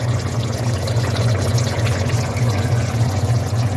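Chickpea curry gravy simmering in a pot, with a steady soft crackle of small bubbles popping, over a steady low hum.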